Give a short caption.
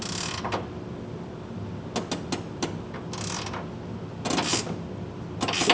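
A 19 mm ratcheting wrench clicking in short bursts of rapid ratchet strokes, with brief pauses between, as nuts are snugged down on bolts.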